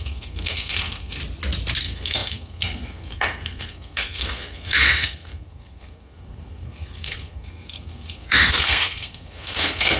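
Wire snips cutting through wires of a factory engine-bay wiring harness: sharp snips mixed with the rustle and crinkle of the wire bundle and plastic loom being handled. There is a quiet stretch of about three seconds past the middle, then more handling and cutting.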